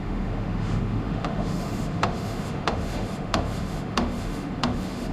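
A stylus tapping and sliding on the glass of an interactive whiteboard as a row of digits is written out, with a light click at the start of each stroke, about seven in all.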